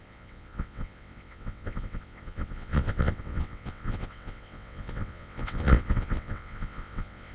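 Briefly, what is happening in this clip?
Mountain bike rolling fast down a gravel trail: tyres crunching and the bike rattling over bumps, with frequent sharp knocks.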